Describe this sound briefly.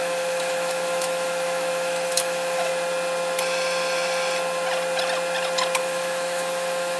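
Industrial sewing machine's electric motor humming steadily while the machine stands without stitching.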